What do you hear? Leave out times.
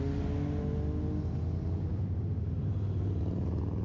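Yamaha MT-07 parallel-twin motorcycle engine running under way, heard from the rider's seat.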